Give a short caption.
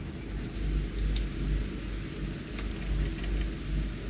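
Latte shake pouring from a carton into a plastic blender cup of ice.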